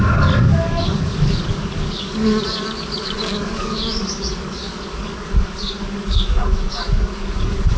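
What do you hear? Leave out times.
Outdoor ambience: wind rumbling in gusts on the microphone.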